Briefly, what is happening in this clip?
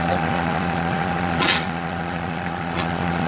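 Backhoe's diesel engine running steadily.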